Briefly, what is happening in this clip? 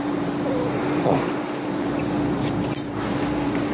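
Grooming shears snipping through a dog's facial and ear hair: several sharp, irregularly spaced snips, two of them louder, over a steady low hum.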